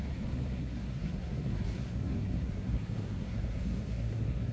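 Steady low rumble of a ferry's engines running, heard from its open car deck.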